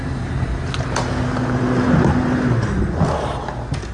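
Walk-in freezer door being opened: a few sharp clicks about a second in and a louder knock just after two seconds, over a steady low machinery hum.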